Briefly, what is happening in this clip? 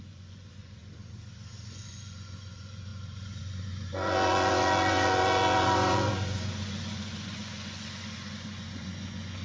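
Approaching CSX freight train led by a GE ES40DC diesel-electric locomotive, sounding two long horn blasts for the grade crossing.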